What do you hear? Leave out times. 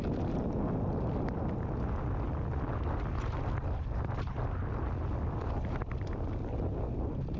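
Mountain bike riding fast over rough trail: wind buffeting the microphone over a steady rumble of tyres, with frequent sharp knocks and rattles from the bike.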